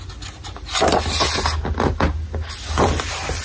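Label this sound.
book pages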